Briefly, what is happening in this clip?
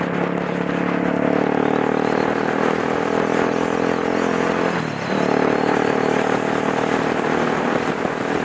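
Dual-sport motorcycle engine running under way on the road, mixed with steady wind rush over the helmet-mounted microphone. The engine note steps up and down in pitch a few times.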